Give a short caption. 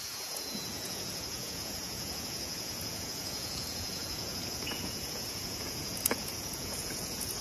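Steady background chirring of crickets or other insects, with scattered faint clicks and small crackles.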